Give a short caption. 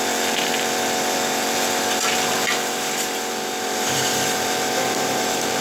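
A power tool's motor running steadily, with a few light taps.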